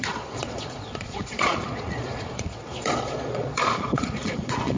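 Several sharp, separate plastic pops from a pickleball being hit by paddles and bouncing on the hard court.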